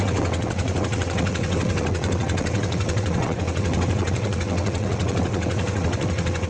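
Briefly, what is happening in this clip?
Wooden fishing boat's engine running steadily under way, a fast, even knocking beat with a low hum and a steady tone, broken by three short gaps.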